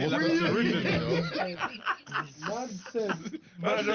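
Men laughing and chuckling amid a few spoken words, with a short hiss a little past halfway through.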